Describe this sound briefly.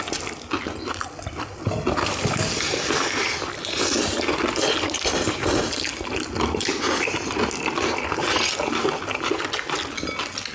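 Several people eating crispy fried chicken drumsticks: irregular crunching bites into the crust and wet chewing.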